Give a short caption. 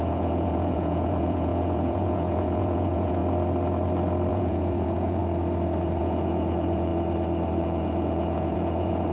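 Engine of a moving road vehicle running steadily at cruising speed.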